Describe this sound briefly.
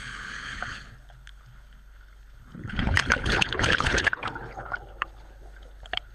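Scuba diver breathing through a regulator underwater: a short hiss on each inhalation.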